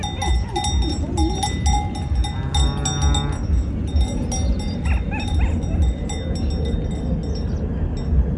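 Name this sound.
cowbell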